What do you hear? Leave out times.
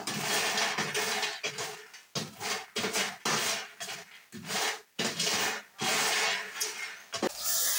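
A spatula stirring peanuts on a metal oven tray while they roast: faint, irregular scraping and rattling as the nuts are turned.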